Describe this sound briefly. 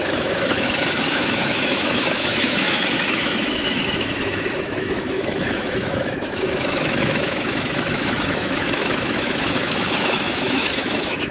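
Turning gouge cutting a spinning wood-lathe blank glued up from firewood pieces: a loud rasping, scraping cut.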